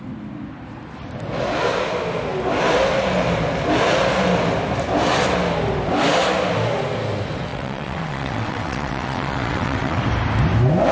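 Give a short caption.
Car engines revving and accelerating hard, one car after another, with rising pitch sweeps as they pull away.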